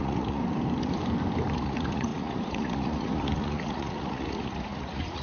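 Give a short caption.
Steady wash of moving river water around a kayak, with small scattered splashy ticks.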